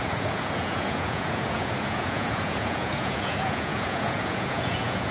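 Steady outdoor background noise: an even rushing hiss with a low rumble, level throughout, with no distinct events standing out.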